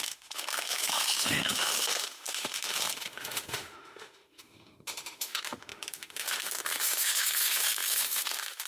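Foil baseball card pack wrappers crinkling and cards being rustled and handled in a steady run of small crackles, easing off to a lull about halfway through before the rustling picks up again.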